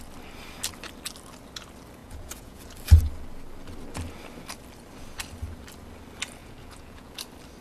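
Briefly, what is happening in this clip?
A person chewing a mouthful of food close to the microphone: a stream of small wet clicks and smacks.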